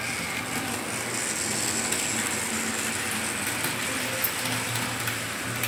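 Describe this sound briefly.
Model trains running around a layout's track: a steady rumble and hum of motors and wheels on rail, with occasional faint clicks.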